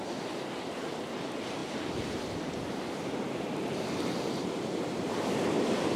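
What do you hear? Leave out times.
Surf breaking on a sandy beach: a steady wash of waves that swells louder several times as bigger waves break and run up the sand.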